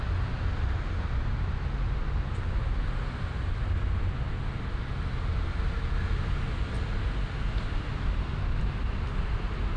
舊社公園, Beitun Dist., Taichung City - Walking in the park
Walking in the park, Traffic sound, Site construction sound, Bird call, Binaural recordings, Sony PCM D100+ Soundman OKM II
Beitun District, Taichung City, Taiwan, 1 November 2017, ~15:00